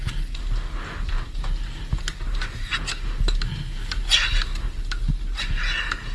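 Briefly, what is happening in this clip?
Milking machine at work: short, irregular hisses of air drawn in as teat cups of milking clusters are put on, with metallic clinks and knocks from the clusters and parlour rails, over a steady low hum.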